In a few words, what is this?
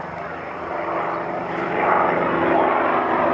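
airplane engine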